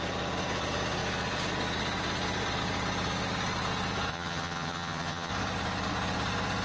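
An engine running steadily at idle, its pitch and level unchanging.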